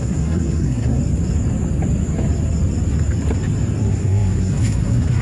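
Night outdoor ambience: insects, crickets, keeping up a steady high-pitched drone over a low background rumble, with a few faint clicks, the clearest about four and a half seconds in.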